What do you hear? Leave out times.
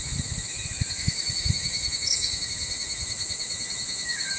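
Outdoor insect chorus: a steady high-pitched trilling from insects.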